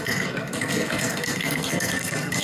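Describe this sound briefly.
Marbles rolling and clattering down a Quadrilla marble run of wooden rails and spiral chutes.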